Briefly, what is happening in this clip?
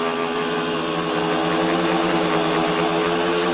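A tricopter's electric motors and propellers whining in flight, picked up by its onboard camera; the pitch wavers up and down as the throttle changes, with a thin steady high whine above it.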